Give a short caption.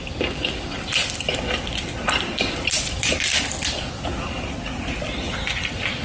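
Close-miked chewing and biting of a buttery seafood boil.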